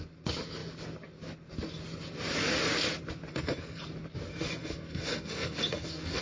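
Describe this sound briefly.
Cardboard box and packing being handled as a padded gig bag is pulled out of a shipping box.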